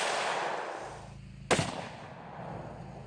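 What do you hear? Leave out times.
A Mosin-Nagant bolt-action rifle firing a 7.62x54R round.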